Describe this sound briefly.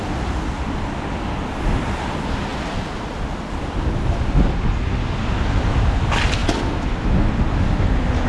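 Wind buffeting the microphone and tyre rumble from a bicycle riding through city streets, a steady rushing noise.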